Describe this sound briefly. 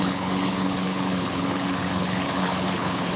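Gas walk-behind lawn mower engine running steadily at a constant pitch while the mower cuts through grass and fallen leaves.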